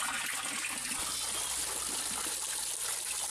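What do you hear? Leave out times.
Running water trickling and splashing in a steady rush.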